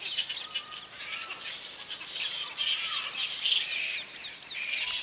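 Roosting colony of flying foxes (large fruit bats) calling: many short, high-pitched squeaks and chirps overlapping, some sliding down in pitch. A steady high-pitched whine runs underneath.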